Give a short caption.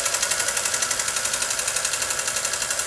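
Steel chisel being ground on a running vertical belt sander to polish its bevel to a sharp edge.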